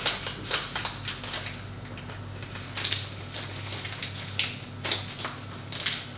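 Plastic packet of sliced cured meat crinkling and crackling in the hands as it is pulled open, in irregular crackles with a few sharper clicks.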